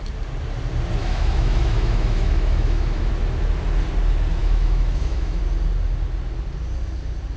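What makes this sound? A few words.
rumble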